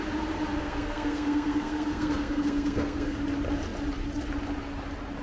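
A vehicle running: a steady droning tone over a constant low rumble.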